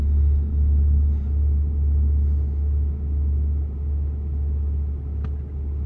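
Deep, steady rumbling drone of a horror film score, slowly fading, with a faint click about five seconds in.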